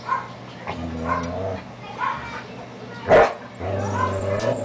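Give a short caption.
Five-week-old Siberian husky puppies yipping and whining in short high cries, some rising in pitch.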